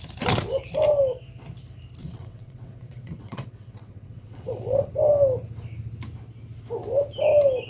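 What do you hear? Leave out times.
Spotted dove (cu gáy) cooing.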